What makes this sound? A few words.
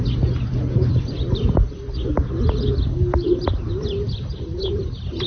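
pigeon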